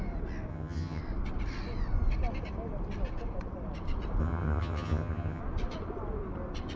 Gull at baltijaam
usual tounbirds at Tallinn are the seagulls
20 April, ~13:00